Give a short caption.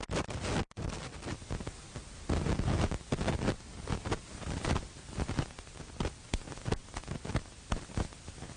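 Loud wind noise on the microphone: a rough rushing noise strongest in the low end.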